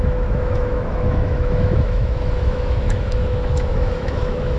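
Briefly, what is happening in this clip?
Bixpy electric kayak motor running steadily with a constant high whine, under heavy wind rumble on the microphone.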